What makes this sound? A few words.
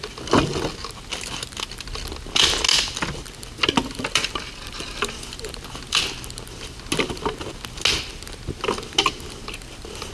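branches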